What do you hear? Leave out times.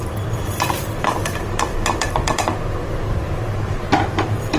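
Stainless steel mixer-grinder jar clinking and rattling as seeds go into it.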